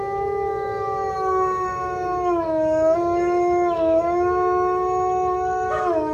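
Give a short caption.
High-content wolf dog howling in answer to a civil defense siren test.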